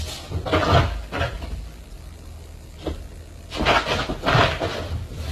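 A dog running across the floor, its paws scuffling and thudding in a few short bursts, the loudest about half a second in and again between three and a half and four and a half seconds in.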